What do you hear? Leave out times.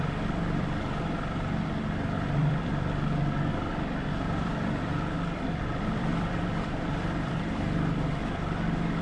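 Motorboat engine running steadily.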